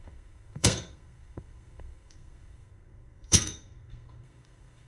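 Two sharp clacks of poker chips being pushed into the pot on a table, each with a brief bright ring: one about a second in and another about two and a half seconds later.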